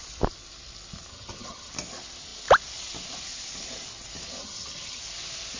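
Onions and tomato pieces sizzling in hot oil in an iron kadai, stirred with a metal spatula that clinks against the pan twice, about half a second and nearly two and a half seconds in. The sizzling grows louder after the second clink as the tomatoes are turned into the oil.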